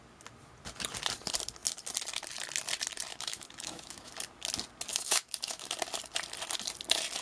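Plastic trading-card pack wrapper being torn open and crinkled by hand, crackling and rustling from about half a second in.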